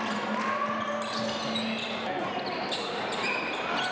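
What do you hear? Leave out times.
Live game sound in an echoing gymnasium: a basketball bouncing on the hardwood court amid the voices of players and spectators.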